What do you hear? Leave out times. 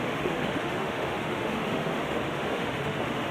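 Shallow rocky river rushing over boulders and small rapids: a steady, even rush of water that does not change.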